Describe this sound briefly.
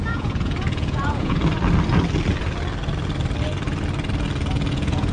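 Steady low rumble of wind on the microphone, with faint voices in the background.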